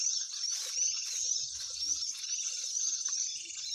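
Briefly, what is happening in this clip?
Dense, unbroken high-pitched chatter of many small birds calling at once, with a few faint low thumps underneath.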